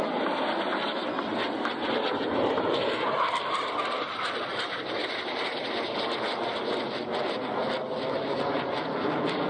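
Loud, steady jet engine noise from a Northrop F-5E Tiger II flying past, the sound of its twin General Electric J85 turbojets.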